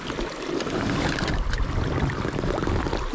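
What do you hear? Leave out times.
Shallow river running over rocks, with small irregular splashes as a hand moves a trout in the water to release it.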